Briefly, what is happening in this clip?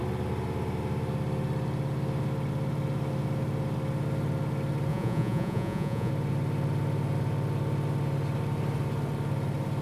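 Nissan Diesel KL-UA452MAN city bus diesel engine running.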